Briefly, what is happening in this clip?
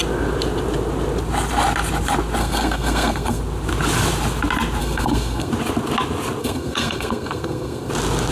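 Small metal clicks, taps and scrapes of hand work on an engine bench as parts, wire and tools are handled.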